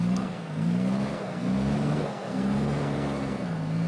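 Land Rover Defender's engine revving up and down in several surges as the 4x4 crawls over steep, rough off-road ground, then holding a steady pitch near the end.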